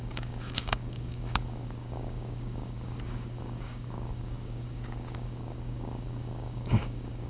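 Kitten purring steadily, a continuous low rumble, while suckling on a person's chin. A few sharp clicks come through, the loudest about six and a half seconds in.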